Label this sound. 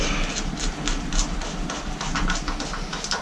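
screwdriver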